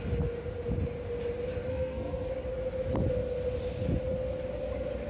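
A steady mechanical hum holding one pitch over a low rumble, with a few short soft knocks.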